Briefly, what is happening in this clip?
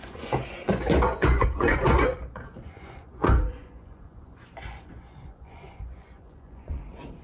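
Steel kitchen tongs clattering against a small stainless steel saucepan and knocking on a glass cooktop, in irregular bursts of clanks and knocks with quiet gaps between.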